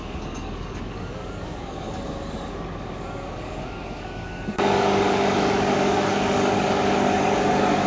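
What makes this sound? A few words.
forage harvester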